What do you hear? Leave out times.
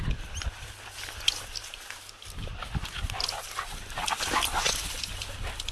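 A German Shepherd and a small tan dog play-fighting in long dry grass.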